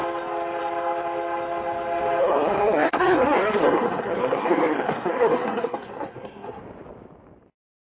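A VIA Rail EMD F40PH locomotive's multi-chime horn sounds a steady chord for about three and a half seconds as the train approaches the crossing. The horn then stops and the locomotive and cars pass close by with a loud engine rumble and wheel noise. A level-crossing bell rings faintly at about four strokes a second near the end, before the sound fades out.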